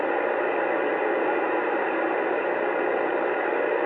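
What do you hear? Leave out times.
Steady static hiss from a Uniden Bearcat CB radio's speaker on AM channel 28, with the channel open and no one talking through it.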